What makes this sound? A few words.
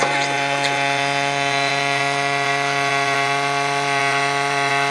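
nail gun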